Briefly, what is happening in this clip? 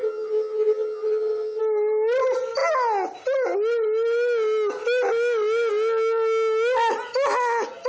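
Grey wolf howling: long howls held on a steady note, one after another with only brief breaths between.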